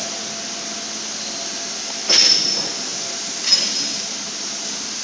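Two sharp metallic clanks about a second and a half apart, the first louder, each with a brief high ring, over a steady background hiss.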